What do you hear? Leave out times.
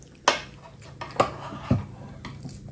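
Tableware clinking and knocking at a meal: several short, sharp knocks of dishes and cutlery.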